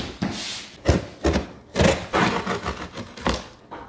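Cardboard shipping box being set down and handled on the floor: a series of irregular thumps and cardboard rubs, ending with scissors starting to cut the packing tape.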